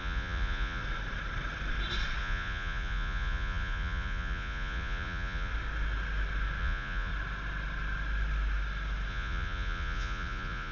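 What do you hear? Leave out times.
Motor scooter riding through city traffic, a steady engine and wind rumble on a helmet-mounted camera. Vehicle horns honk over it.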